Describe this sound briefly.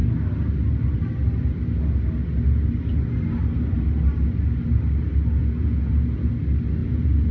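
Steady low rumble of laboratory fume-hood ventilation, an even drone with no rhythm or breaks.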